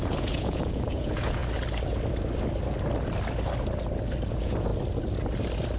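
Steady wind rumbling on the microphone out on the open sea, with water washing against a small boat's hull.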